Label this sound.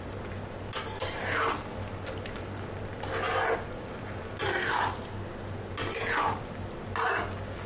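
spatula stirring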